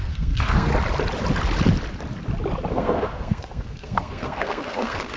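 Water splashing and lapping around a fishing kayak moving on a river, with gusty wind rumble on the microphone.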